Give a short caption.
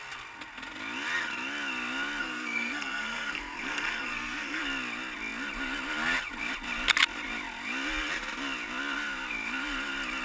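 Honda CR250 two-stroke dirt bike engine working up a steep rocky trail climb, its pitch rising and falling with the throttle, heard from a helmet-mounted camera.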